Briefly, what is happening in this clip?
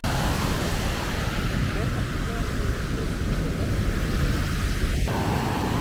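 Steady rush of a large waterfall falling into the sea, mixed with wind on the microphone. The noise changes in tone abruptly a few times.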